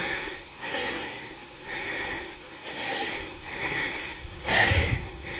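A person breathing hard in a steady rhythm, about one breath a second.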